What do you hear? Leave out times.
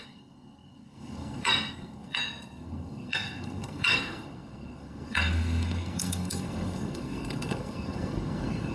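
Metal fork and knife clinking and scraping against a ceramic plate while cutting through a waffle: about a dozen sharp, separate clinks scattered through, over a low steady background hum.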